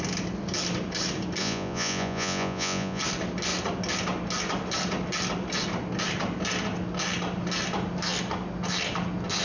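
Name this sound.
ratchet wrench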